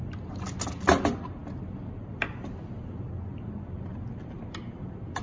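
Small clicks and taps of hands working wire and a screwdriver in a duct smoke detector's housing and terminal block: a quick cluster about half a second in, the loudest, one more a second later, and a couple near the end, over a low steady hum.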